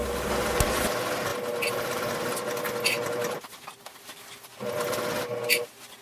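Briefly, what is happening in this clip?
Domestic sewing machine stitching a seam through layers of fabric and foam interfacing.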